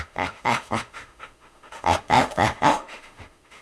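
Boxer dog panting in quick, rhythmic breaths, about four a second, in two runs with a lull of about a second between them.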